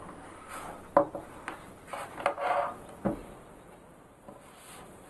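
Handling noise from a small plastic MIDI keyboard, the M-Audio Axiom Air Mini 32, being set down and shifted on a table with its USB cable: a few sharp knocks and rubbing scrapes over the first three seconds or so, fading to faint noise after that.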